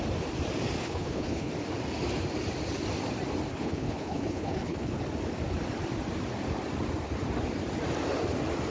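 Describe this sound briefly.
Ocean surf breaking and washing against the rocks and pier below, a steady rushing, with wind buffeting the microphone.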